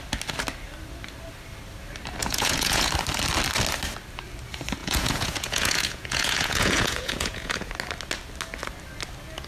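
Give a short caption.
Plastic packaging crinkling in several bursts as groceries are handled in a shopping cart, with a couple of sharp knocks in between.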